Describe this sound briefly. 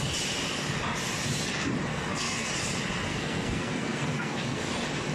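Veneer stacker conveyor running, its belts and rollers carrying sheets of wood veneer.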